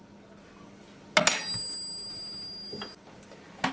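A metal kitchen utensil clinks once sharply against a dish or bowl about one and a half seconds in and rings with a high tone for over a second. A softer tap follows near the end.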